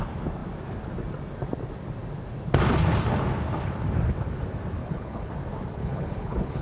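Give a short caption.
Aerial fireworks shells bursting.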